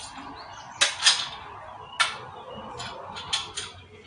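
Sharp clicks and taps from the LNB holder on a satellite dish's feed arm being handled and fitted, about six at irregular intervals.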